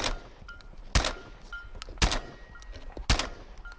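12-gauge shotgun fired four times in steady succession, about one shot a second.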